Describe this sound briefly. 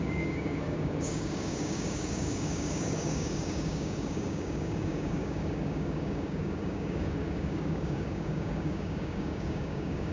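Madrid Metro Serie 5500 electric train coming to a stand at a platform.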